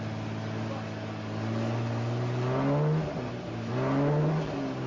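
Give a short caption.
Race car engine heard from inside the stripped cabin, running at a steady low pitch.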